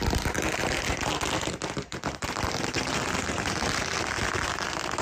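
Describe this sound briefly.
A string of firecrackers going off.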